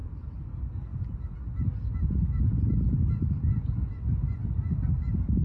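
Wind buffeting the microphone in gusts, loudest around the middle and again near the end, with faint repeated honking of geese.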